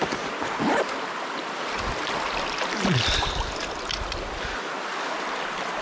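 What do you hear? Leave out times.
River current running steadily over a stony riverbed. Now and then there is low wind buffeting on the microphone, and a few brief knocks.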